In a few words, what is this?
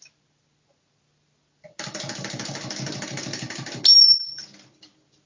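wind-up toy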